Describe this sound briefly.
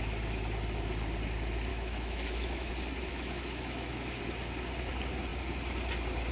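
Fast, swollen stream water rushing over rocks: a steady, even rushing noise with a deep rumble underneath.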